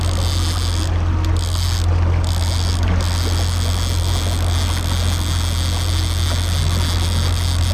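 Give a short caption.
Small outboard motor running steadily, a low hum.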